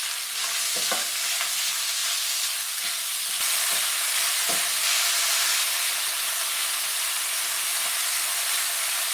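Ground beef mince sizzling as it fries in oil in a non-stick kadai (wok), stirred with a silicone spatula with a few scraping strokes in the first half. The sizzle gets louder about three and a half seconds in and holds steady.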